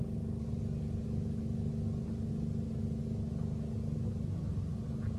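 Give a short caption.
Steady low engine drone with a constant hum over a fluttering rumble, unchanging throughout.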